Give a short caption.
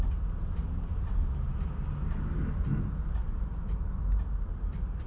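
Tram running along its tracks: a steady low rumble of wheels on rail with scattered light clicks and rattles over it.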